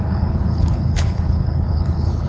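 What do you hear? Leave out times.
Steady low rumble of a distant diesel locomotive, with a faint high insect drone and a few small clicks over it.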